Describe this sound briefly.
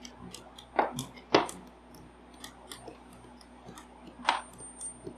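Small objects handled on a table.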